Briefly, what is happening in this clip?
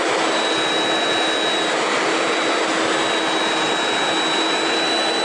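Electric belt sander worked against the edge of a mirror's glass.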